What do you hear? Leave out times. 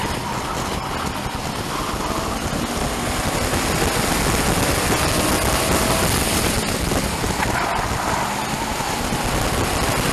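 Race truck engine running hard around an oval track, heard from a dash camera inside the cab: a loud, dense rumble with the engine pitch rising and falling as the truck laps.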